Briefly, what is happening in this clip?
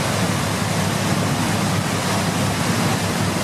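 Waterfall: heavy water pouring down a rock cliff in several streams, a steady, dense rush of falling water with no breaks.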